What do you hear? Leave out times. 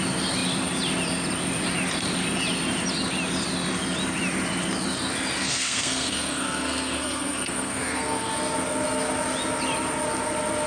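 Passenger train rolling away along the track.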